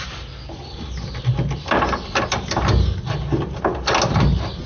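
Clicks and clunks of metal on metal as a classic Mopar upper control arm is shifted and its eccentric alignment adjuster turned back by hand and wrench. There are a handful of separate sharp knocks, starting about two seconds in and roughly a second apart.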